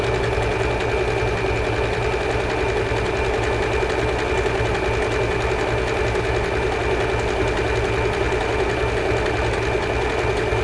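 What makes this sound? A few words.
sewing machine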